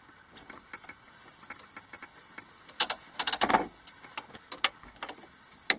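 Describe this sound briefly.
Steel roller chains clinking and rattling against sprockets and the metal frame as they are worked onto the sprockets by hand.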